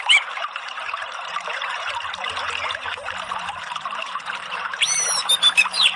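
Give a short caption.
A steady rush of flowing stream water with an orange-headed thrush breaking in several times.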